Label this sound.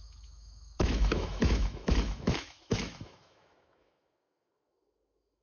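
shotgun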